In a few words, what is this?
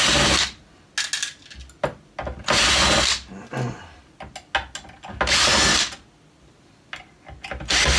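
cordless drill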